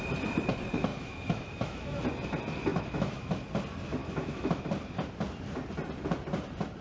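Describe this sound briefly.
Paris Métro train running past and away, its wheels clattering over rail joints in a quick, uneven run of clicks.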